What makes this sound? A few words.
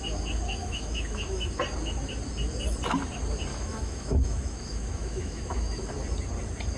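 cricket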